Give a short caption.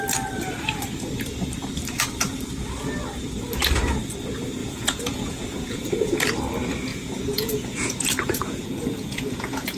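Irregular sharp clicks and small cracks of crunchy food being broken apart by hand and chewed.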